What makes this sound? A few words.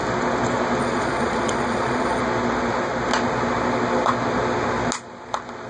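phone housing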